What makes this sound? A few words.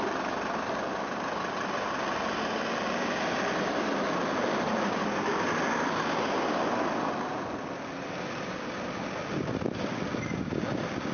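armoured vehicle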